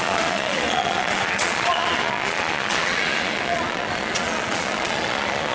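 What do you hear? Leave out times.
Badminton rackets striking a shuttlecock: sharp cracks scattered through the rallies.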